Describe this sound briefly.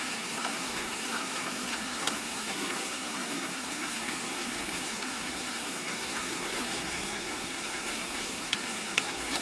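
Kitchen tongs clicking a few times while bananas are lifted onto a plate.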